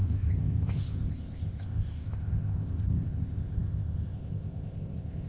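Outdoor ambience: a steady high-pitched insect drone, a few bird chirps about half a second in, over a constant low rumble.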